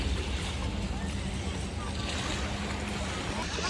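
Wind buffeting the microphone in a steady low rumble, over the soft wash of small waves on a sandy shore, with faint distant voices.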